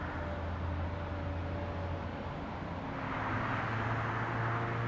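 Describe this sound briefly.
Steady low engine drone with outdoor background noise.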